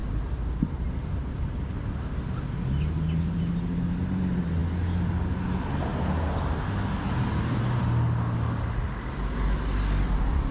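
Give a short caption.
Road traffic: cars and heavier vehicles passing, their engines rising and falling in pitch, with tyre noise swelling as each one goes by.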